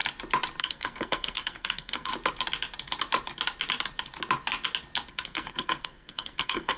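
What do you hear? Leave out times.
Typing on an Octagon V3 mechanical keyboard with an aluminium plate, GMK keycaps and Everglide Amber Orange 58 g linear switches lubed with Krytox 105.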